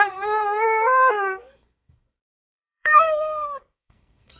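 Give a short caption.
Cats meowing: a series of separate meows.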